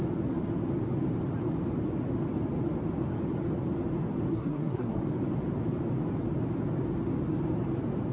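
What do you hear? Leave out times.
Steady low rush of jet engine and airflow noise inside the cabin of a Boeing 737-8 MAX in flight, from its CFM LEAP-1B turbofans, even and unchanging throughout.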